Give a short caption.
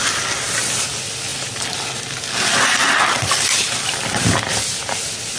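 Gloved hands squeezing and pressing paste-soaked sponges in thick blue paste: wet squelching with small crackles and pops.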